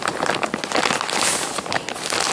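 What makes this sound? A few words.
plastic bag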